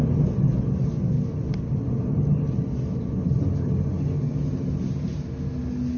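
Hamburg DT4 U-Bahn train heard from inside the car, running into a station with a steady low rumble of wheels and running gear. Near the end a steady low hum joins in as the train slows toward a stop.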